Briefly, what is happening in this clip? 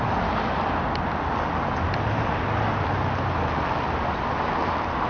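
Steady city street traffic: cars driving past in a continuous wash of engine and tyre noise that swells and eases gently.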